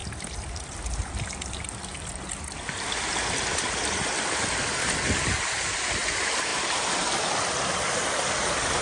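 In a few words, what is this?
water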